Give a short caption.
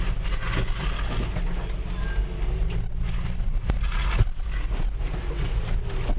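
Steady low rumble of a 4x4's engine and drivetrain heard from inside the cab as it crawls over a rough dirt trail.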